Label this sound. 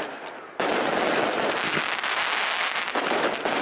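fireworks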